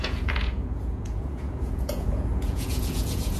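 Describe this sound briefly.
Soft rubbing and scraping noise with a few light knocks, over a steady low hum.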